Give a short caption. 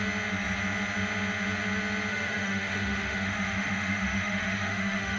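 Steady drone of an aircraft's propellers and motor in flight, holding a constant pitch, with a flickering low rumble of wind on the microphone.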